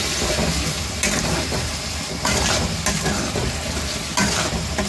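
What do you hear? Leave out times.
Spiced masala paste and potato pieces sizzling in oil in a metal kadai while a spatula stirs and scrapes through them, with a few sharp clicks of the spatula against the pan. This is the masala being fried down until it releases its oil.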